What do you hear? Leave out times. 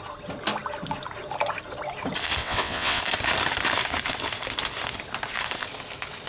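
Granulated sugar poured into a pot of liquid and stirred in with a wooden spoon.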